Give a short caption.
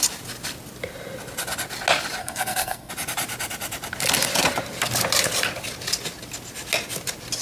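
Paper crafting on a table: intermittent rustling and scratching of paper.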